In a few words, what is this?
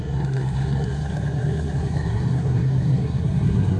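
car engine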